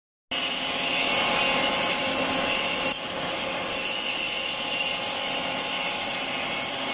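Milling machine running steadily with a high whine from its gears and spindle while a form cutter mills the thread of a steel worm shaft. The sound drops out briefly just after the start.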